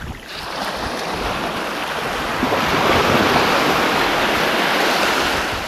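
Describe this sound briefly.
A small wave breaking and washing up a sandy shore.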